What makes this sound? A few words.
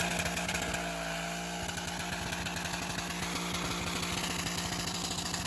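car burnout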